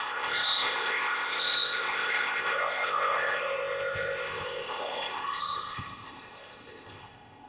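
Spectators in a sports hall cheering and shouting together, with long held cries and a few short shrill notes. The noise swells about half a second in and fades out near the end.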